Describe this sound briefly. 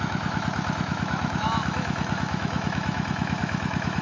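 Stationary flywheel engine running steadily with an even, rapid beat, driving the pump that lifts water from a tubewell.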